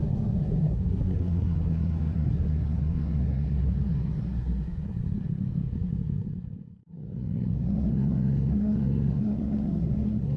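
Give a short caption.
Yamaha YZF-R1's crossplane inline-four running through a MIVV carbon exhaust while riding.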